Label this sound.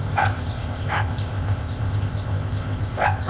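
dog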